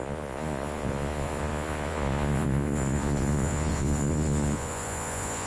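A High Speed Train's Class 43 diesel power car running through the station without stopping: engine and wheel rumble builds, is loudest about two to four seconds in as the power car goes by, then drops suddenly.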